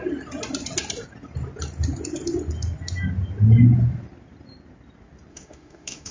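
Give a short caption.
A flock of feral pigeons cooing.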